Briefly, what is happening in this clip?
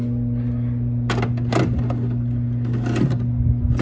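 VHS cassette pushed into a Panasonic VCR.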